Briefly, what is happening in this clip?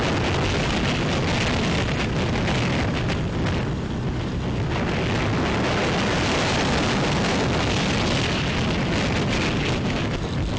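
Steady wind rush over the microphone of a camera on a moving motorbike, with the bike's engine and tyre noise underneath.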